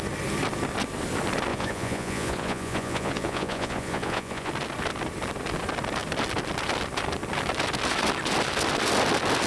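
Motorboat running at speed: a steady engine drone under the rush of water from its wake, with wind buffeting the microphone throughout, a little louder near the end.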